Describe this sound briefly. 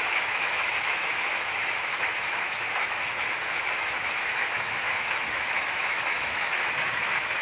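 A steady, even hiss that stays at the same level throughout, without distinct events and weighted toward the higher, hissy range.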